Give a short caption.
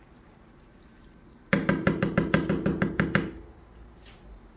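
Wooden spoon stirring a wet, chunky vegetable stew in a pan.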